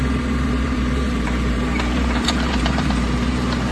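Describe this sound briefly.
Takeuchi TB210R micro excavator's small diesel engine running steadily while the boom, arm and bucket are worked hydraulically.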